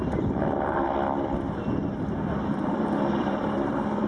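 PZL W-3 Sokół helicopter in flight: the fast, even chop of its four-blade main rotor, with a steady tone joining in about a second in.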